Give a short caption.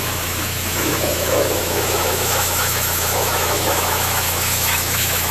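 Pressure washer kicking in and running steadily, its motor humming under the hiss of the jet. The spray is blasting degreaser and caked-on grease off a tractor engine, and the splash swells and fades as the wand moves over different parts.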